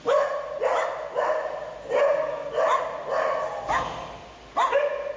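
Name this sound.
dog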